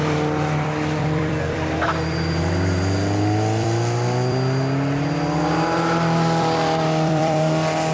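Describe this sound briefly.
Racing car engines running hard as several open-cockpit sports racers lap the circuit.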